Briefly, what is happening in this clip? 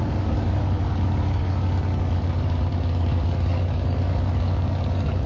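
Two 1957 Chevrolet drag cars' engines idling at the starting line.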